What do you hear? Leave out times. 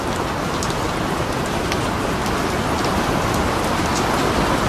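Steady rain falling, a dense even hiss with scattered sharper drop ticks.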